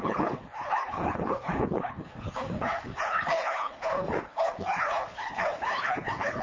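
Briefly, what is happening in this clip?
Many kennelled dogs barking over one another in a dense, continuous chorus.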